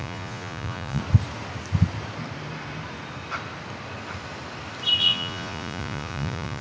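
Wind rumbling on a phone's microphone outdoors, with a few irregular low gusts. A brief high tone comes about five seconds in.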